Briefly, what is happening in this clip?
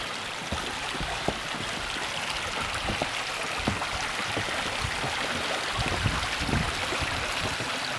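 Steady rush of flowing water, a stream running.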